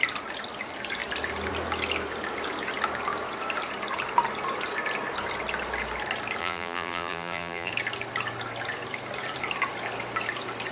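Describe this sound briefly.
A thin stream of water trickling into a shallow water-filled ceramic basin, making a continuous run of small drips and splashes on the water surface.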